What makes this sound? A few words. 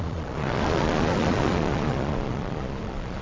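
ocean waves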